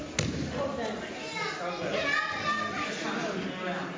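A single heavy thud of a body landing on the judo mats about half a second in, amid voices of people talking in a large hall.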